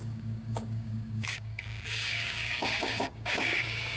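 Footsteps and light knocks of handling around a wooden 2x4 fence rail, over a steady low hum; about two seconds in a steady high hiss sets in, broken briefly a second later, with a few more sharp clicks.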